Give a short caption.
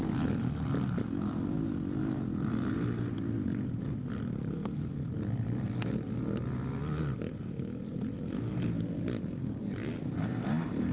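Motocross bike engines racing on a dirt track, revving up and down continuously as the riders accelerate and shift, with a few sharp ticks here and there.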